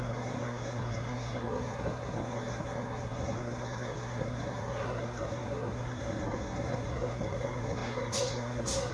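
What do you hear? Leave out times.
Steady electrical hum of running fish-tank equipment.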